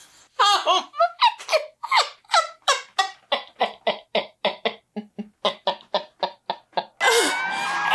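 A woman laughing hard in a long run of rapid 'ha' pulses, about three a second, lasting several seconds. Shortly before the end, a louder noisy sound with a couple of steady tones cuts in.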